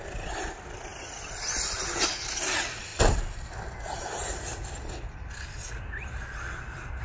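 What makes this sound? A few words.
RC car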